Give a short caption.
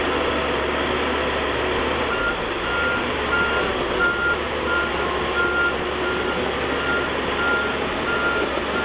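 Bulldozer diesel engine running steadily.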